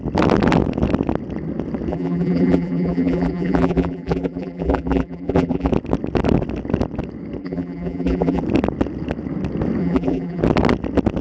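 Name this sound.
wind noise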